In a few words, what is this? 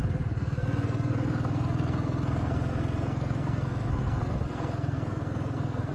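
motorcycle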